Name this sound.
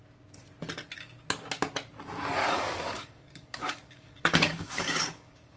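craft knife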